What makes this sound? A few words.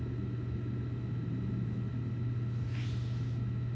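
hum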